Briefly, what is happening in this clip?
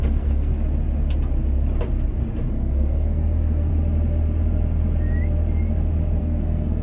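Doosan DX55 mini excavator at work, heard from the cab.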